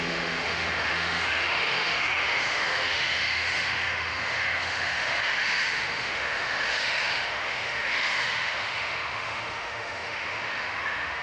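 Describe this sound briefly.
CASA C-295M's twin Pratt & Whitney PW127G turboprops running as the aircraft taxis.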